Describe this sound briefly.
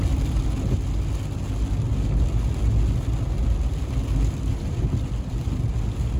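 Steady road and engine noise of a car driving on a wet road in rain, heard from inside the cabin.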